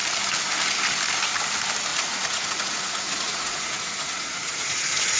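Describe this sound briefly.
Vintage Märklin H0 model trains running on pressed-steel M-track: a continuous hissing rattle of metal wheels rolling over the track.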